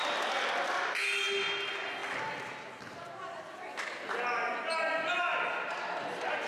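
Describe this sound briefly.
Basketball bouncing on a hardwood gym floor during live play, with sneaker squeaks and spectators' voices and shouts echoing in the large gym.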